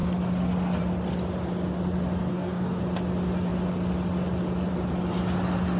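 Steady machine hum with a constant low tone and a hiss, with a few faint clicks.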